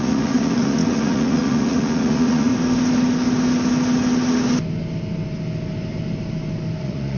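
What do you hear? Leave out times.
John Deere tractor engine running steadily while towing a peanut combine.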